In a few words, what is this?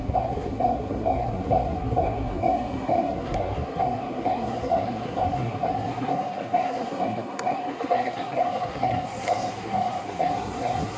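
level crossing bell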